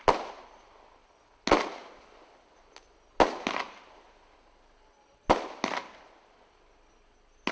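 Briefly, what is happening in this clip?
Consumer fireworks cake ('Thunder Night', LC0664) firing its shots one at a time.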